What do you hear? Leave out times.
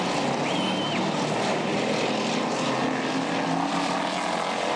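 Street stock race cars' engines running around an asphalt oval, several engines overlapping and rising and falling in pitch as the cars pass.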